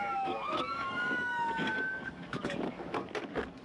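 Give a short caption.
Two police car sirens wailing together, their pitches sweeping up and down across each other.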